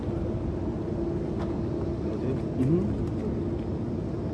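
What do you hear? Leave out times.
A US Air Force C-17 Globemaster III's four turbofan engines running as it taxis, a steady, loud rumbling noise with a low hum.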